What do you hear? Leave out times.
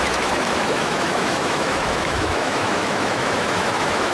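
Shallow, rocky river running over boulders: a steady rush of water. A few short low thumps break through it.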